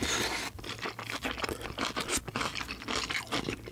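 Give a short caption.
Close-miked eating: chewing and crunching of kimchi stew with tofu, with wet mouth sounds and chopsticks and a spoon scraping and clicking on the dishes.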